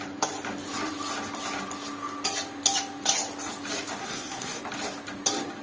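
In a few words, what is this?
spatula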